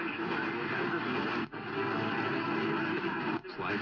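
C.Crane CC Radio EP Pro's speaker on the evening AM band as it is tuned from station to station: broadcast voices under static, with two short dropouts, about one and a half and three and a half seconds in.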